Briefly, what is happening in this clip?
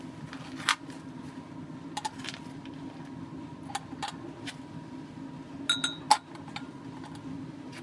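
Rusty steel bolts set down one at a time in an empty glass beaker, making a series of sharp, irregularly spaced clinks against the glass and each other, some with a brief glassy ring. A steady low hum runs underneath.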